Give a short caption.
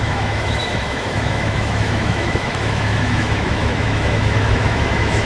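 Heavy tow trucks' diesel engines idling steadily: a low, even hum with a thin steady tone above it.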